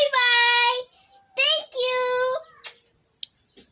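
A young girl's voice singing two long held notes at the same pitch, each about a second long, with a short gap between them. A couple of small clicks follow near the end.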